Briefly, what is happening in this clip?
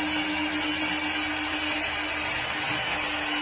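CNC wood lathe running: a steady motor hum over a rushing noise.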